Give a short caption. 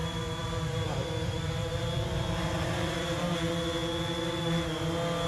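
DJI Phantom 3 Standard quadcopter flying with its stock plastic propellers, the motors and props giving a steady whine of several tones that grows slightly louder.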